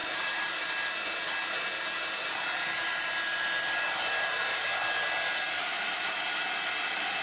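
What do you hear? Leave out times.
Craft embossing heat gun switching on and running steadily, its fan blowing hot air to melt embossing powder on acetate.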